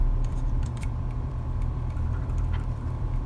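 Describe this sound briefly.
Small screwdriver turning screws into the plastic cover of a monkey flashlight keychain: scattered faint clicks and light ticks, over a steady low hum.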